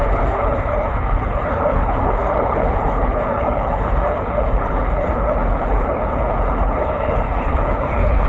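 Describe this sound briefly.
A train's locomotive air horn sounding a series of long and short blasts as it approaches. The pitch drops as the locomotive passes close by, which is the loudest moment.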